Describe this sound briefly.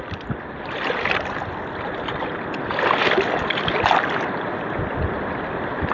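A fast river rushing and splashing against boulders on its bank, with wind buffeting the microphone in low thumps.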